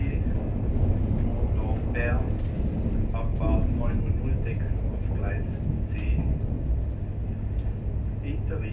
Ankunft Olten Ansage in der Eisenbahn
Ankunftsansage im Eisenbahnwagon, Olten, Durchsagen der Anschlussverbindungen und Weiterfahrt
10 June 2011, ~10:00